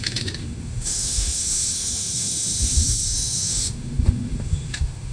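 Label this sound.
spray can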